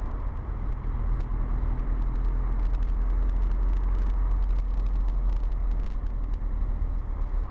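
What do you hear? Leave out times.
Steady low road and engine rumble of a car driving at highway speed.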